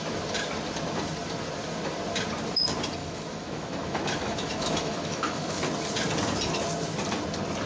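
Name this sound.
windmill machinery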